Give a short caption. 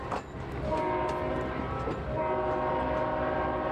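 EMD MRS-1 diesel locomotive's air horn sounding a chord from the departing train.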